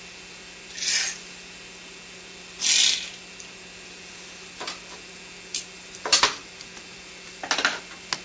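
Border tape being handled at a drawing table: two short rasping pulls of tape off its roll, then scattered clicks and taps as it is pressed down along the edges of the comic art. A steady low hum runs underneath.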